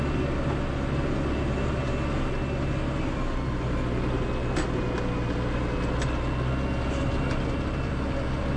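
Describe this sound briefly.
Massey Ferguson 5445 tractor's Perkins 4.4-litre common-rail diesel running steadily, with a faint whine that wavers in pitch and a few sharp clicks.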